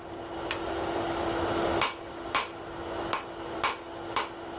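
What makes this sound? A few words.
hammer on anvil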